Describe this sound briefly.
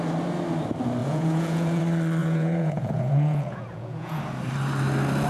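Rally cars on a gravel stage, three in turn, their engines revving hard and falling back repeatedly through gear changes and corners.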